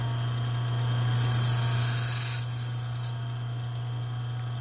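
Lathe motor running with a steady hum while a 60-degree chime tool is pushed into the spinning horn cup, scraping a groove into its bottom; the scraping hiss is loudest from about one to two and a half seconds in.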